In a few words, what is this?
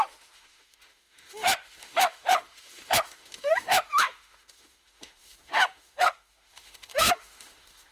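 dog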